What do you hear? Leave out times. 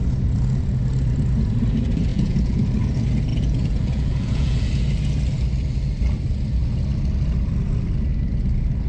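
Motorcycle engines and traffic rumbling, heard from inside a car crawling in rally traffic, with a steady deep rumble.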